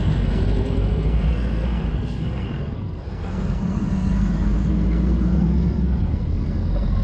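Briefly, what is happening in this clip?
Road and engine noise of a moving car in traffic, heard from inside the cabin.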